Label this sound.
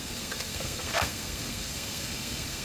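scraping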